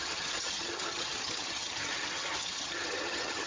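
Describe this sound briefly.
Steady wind and road noise from riding a road bicycle uphill, with a few sharp clicks.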